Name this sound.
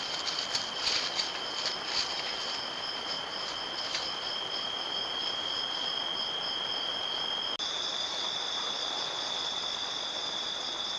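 cricket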